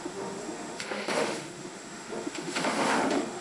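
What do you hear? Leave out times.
Metal baking trays being slid out of and back into a deck oven's metal racks: a few scraping slides.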